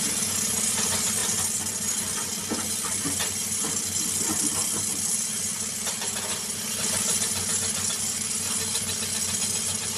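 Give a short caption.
Diesel engine running steadily, with the fast hammering of a pneumatic rock drill working the quarry face.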